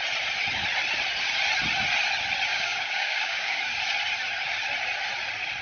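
A large flock of white cockatoos calling in flight, a steady, dense din of many overlapping screeches.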